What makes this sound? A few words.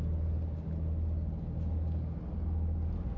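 engine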